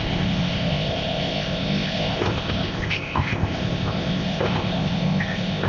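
An engine running with a steady drone nearby. Its pitch sags a little about one and a half seconds in and climbs back about a second and a half later.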